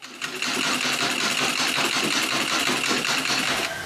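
Sewing machine stitching at a fast, even rate, about five strokes a second, starting about half a second in and stopping just before the end.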